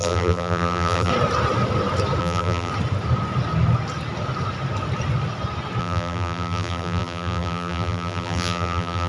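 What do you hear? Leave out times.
Swimming-pool water sloshing and trickling at the pool edge as a swimmer moves through it, over a steady high thin tone.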